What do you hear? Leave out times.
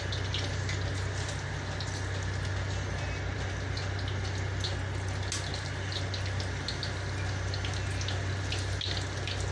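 Vegetable fritters deep-frying in a wok of hot oil: a steady sizzle with small pops and crackles throughout, over a constant low hum.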